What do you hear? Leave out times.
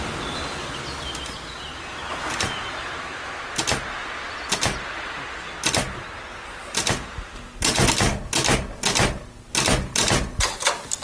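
Typewriter keys typing: a few scattered keystrokes over a steady background hiss.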